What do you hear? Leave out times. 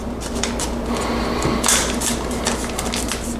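Origami paper crinkling and crackling as it is folded and creased by hand: a run of small irregular crackles.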